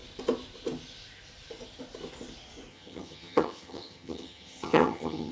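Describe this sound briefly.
Hand assembly of a file holder's parts (steel file, clamping plate, screws, cast-aluminium handle) on a wooden workbench: a run of clinks, clicks and knocks as the metal pieces are handled, fitted and set down, some ringing briefly. The sound comes in clusters.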